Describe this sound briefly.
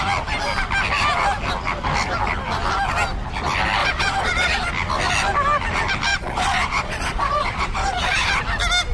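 A flock of flamingos honking and chattering, many goose-like calls overlapping without a pause.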